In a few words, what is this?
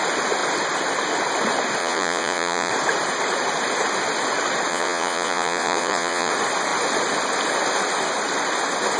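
stream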